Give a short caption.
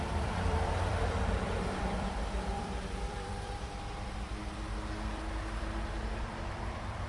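Electric multiple unit pulling away: a steady rumble of wheels and running gear with a whine from its electric traction equipment.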